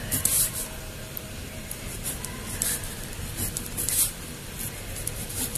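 Blue ballpoint pen writing on ruled notebook paper: faint, short scratchy strokes at irregular moments as figures are written.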